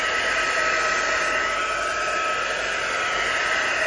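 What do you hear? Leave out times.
Embossing heat tool running steadily, a rush of blown air with a steady high whine, drying wet acrylic paint.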